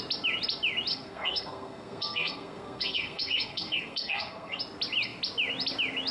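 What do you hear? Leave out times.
Common tailorbird singing.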